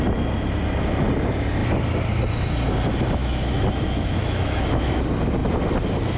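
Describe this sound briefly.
A small motorbike riding along city streets, heard from its handlebar-mounted camera: heavy, steady wind rumble on the microphone over the bike's running and road noise, with passing traffic.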